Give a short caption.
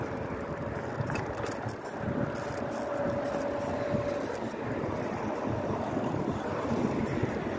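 Bicycle ridden along a concrete sidewalk: a steady rush of wind and tyre noise, broken by frequent small knocks and rattles.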